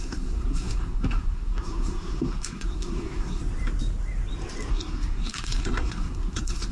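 Scattered light clicks and a few small knocks from handling small parts and wiring at close range, over a low steady hum. A dog whines faintly in the background.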